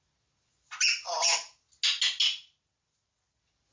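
African grey parrot calling: two loud calls about a second in, followed by four short quick ones in a row.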